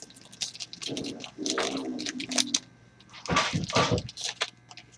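Foil trading-card pack wrapper crinkling and crackling as it is torn and peeled open by hand, in irregular clusters of crisp crackles.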